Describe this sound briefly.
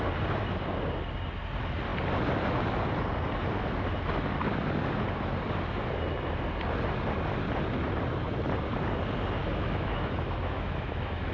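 Motorcycle engine pulling away.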